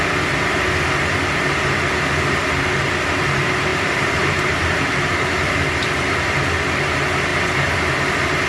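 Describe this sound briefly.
Battered chilies deep-frying in hot oil in a pan: steady sizzling, with a faint steady hum underneath.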